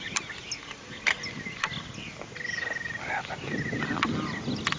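Small birds chirping, with two short, even trills in the middle, over a faint outdoor background. Four sharp clicks stand out as the loudest sounds.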